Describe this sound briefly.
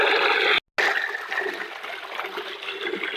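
Water pouring and splashing steadily, as from an irrigation tube well's discharge pipe.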